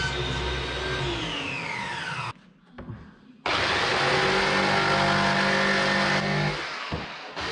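A table saw running through a plywood panel, then winding down with a falling whine about one and a half seconds in. After a short gap a handheld jigsaw starts cutting thin plywood, easing off briefly near the end before cutting again.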